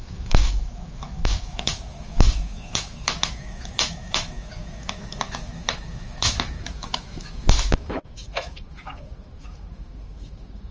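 Irregular sharp clicks and knocks of kitchen utensils during food preparation, about a dozen in the first eight seconds. After that, only a few faint ticks.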